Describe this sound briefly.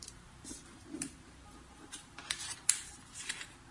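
A square of origami paper being folded and creased by hand: scattered short rustles and scrapes as fingers press and slide along the folds.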